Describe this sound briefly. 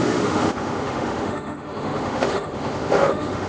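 Honda Deauville's V-twin engine running as the motorcycle is ridden, its pitch rising and falling with the throttle.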